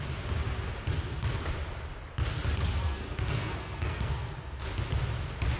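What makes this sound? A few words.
basketball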